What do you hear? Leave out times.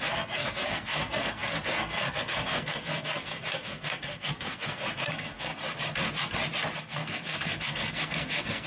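Hand saw cutting a pallet-wood board held in a bench vise, in quick, even back-and-forth strokes.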